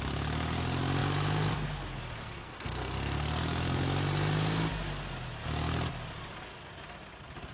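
Tractor diesel engines revving hard under heavy load as the two tractors pull against each other in a tug-of-war. The engine note rises twice, each time for about two seconds, drops back in between, gives one short rev a little past the middle, then settles lower.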